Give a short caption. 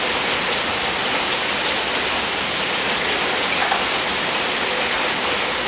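Steady rain falling and splashing on surfaces.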